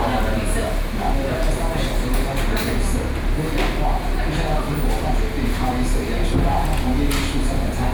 Sec., Zhongshan Rd., Su’ao Township - In the restaurant
Inside the restaurant, TV news sound, Zoom H4n+ Soundman OKM II